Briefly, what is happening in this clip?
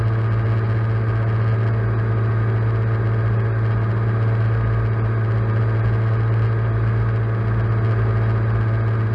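Drone's electric motors and propellers humming steadily at one pitch, a strong low drone with fainter higher overtones, as picked up by the camera on board.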